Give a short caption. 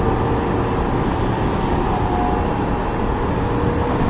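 Steady running noise of a Tobu Tojo Line electric train at speed, heard inside the passenger car: a continuous rumble with a faint steady whine over it.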